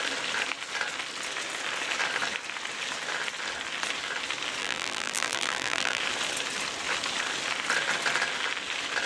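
Bicycle tyres rolling over a gravel trail covered in dry leaves: a steady crunching crackle of grit and leaves under the wheels.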